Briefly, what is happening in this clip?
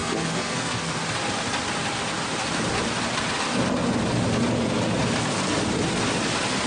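Heavy rain pouring steadily.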